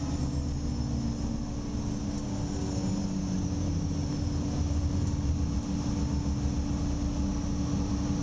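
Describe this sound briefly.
Interior ride sound of a 2009 Gillig Low Floor transit bus under way: steady diesel drivetrain and road noise with a constant hum.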